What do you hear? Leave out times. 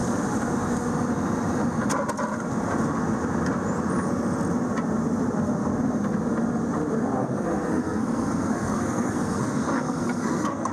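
The heavy diesel engine and hydraulics of the machine carrying a Rotobec grapple saw run steadily at working speed while the grapple swings and positions a log.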